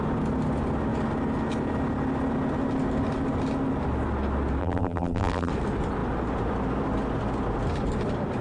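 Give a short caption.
Vehicle driving at highway speed: steady engine hum mixed with road and wind noise. The engine's low hum shifts up and down a few times.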